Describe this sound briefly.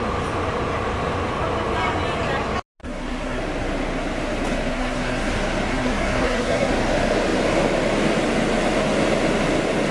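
Steady road and engine rumble of a Marcopolo Paradiso 1800 DD G8 double-decker coach on a Volvo B450R chassis, on the move.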